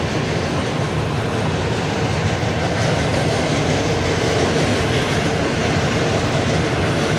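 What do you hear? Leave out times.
Indian Railways passenger train running over a long river bridge.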